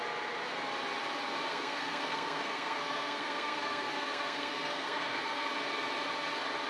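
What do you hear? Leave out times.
Milling machine spindle running steadily with a drill bit in its chuck, drilling a 3/16-inch through hole: a steady machine hum with a whine.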